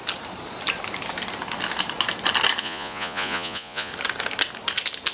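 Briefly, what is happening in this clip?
Small Milo Nuggets chocolate cereal balls rattling out of a plastic snack packet into a palm: a dense run of light clicks with the packet crinkling.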